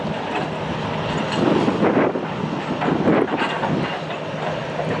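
Airbus A321-200's twin CFM56 jet engines at low taxi power as the airliner rolls slowly past, a steady rumble that swells and fades a little.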